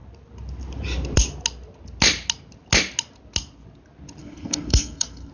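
Toy cap gun firing five sharp cracks, irregularly spaced, with fainter clicks in between.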